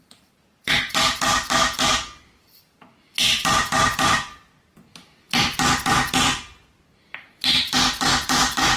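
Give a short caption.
Dead blow hammer striking a laminated plywood block on a linear rail, seating bolt-hole caps flush with the rail surface.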